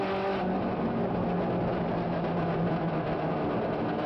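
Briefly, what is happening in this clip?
Volkswagen Gol rally car's engine heard from inside the cabin, driven hard on a gravel stage. The engine note holds steady for stretches.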